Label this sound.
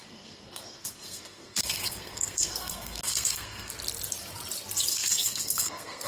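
pouring water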